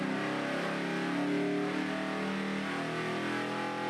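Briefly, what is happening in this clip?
Ford 347 stroker small-block V8 crate engine with a Holley carburetor running on an engine dyno.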